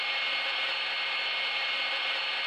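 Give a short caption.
O scale model diesel locomotive's sound system playing a steady diesel engine running sound, an even drone with a few constant whining tones on top.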